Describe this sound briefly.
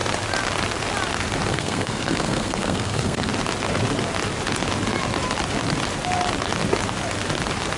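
Heavy rain falling on the sea: a steady hiss dense with sharp ticks of individual drops.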